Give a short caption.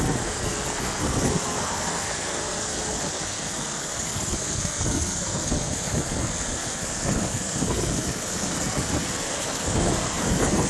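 Spring water pouring off a rock ledge in a small cascade into a concrete basin, splashing loudly and steadily.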